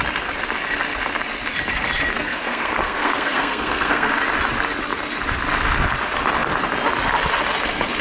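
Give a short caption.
Mountain bike riding on a dirt singletrack: tyres crunching over the trail, with the bike and its gear rattling and clicking steadily over the bumps.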